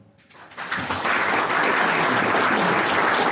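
A small seated audience applauding, beginning just under half a second in and keeping up steadily.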